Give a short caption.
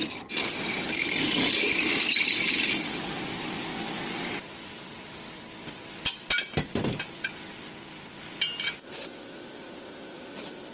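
A series of sharp, separate taps.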